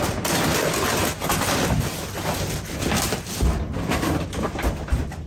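Groceries being unpacked from a plastic shopping bag: the bag rustles and packages crinkle and tap as they are lifted out and set down on the counter, with one sharp knock about three seconds in.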